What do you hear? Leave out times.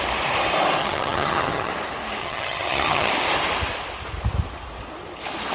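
Small waves breaking and washing up a sandy beach.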